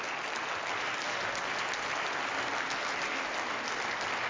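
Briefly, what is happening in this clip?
Members of parliament applauding from the benches: many people clapping at once, a steady dense patter that starts right as the speech ends.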